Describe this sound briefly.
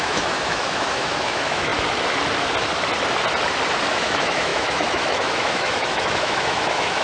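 Shallow mountain stream running over rocks, a steady rushing of water.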